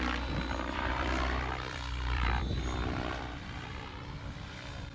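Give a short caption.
Blade 700X electric RC helicopter in flight: the whoosh of its rotor blades and the whine of its electric motor, sweeping up and down in pitch as it makes passes.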